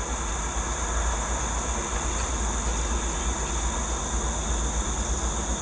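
Low rumble of a distant approaching train, growing slowly louder, with insects droning high and steady over it.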